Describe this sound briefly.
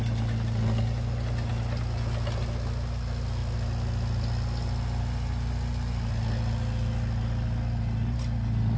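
Heavy diesel engines of a dump truck and a bulldozer running.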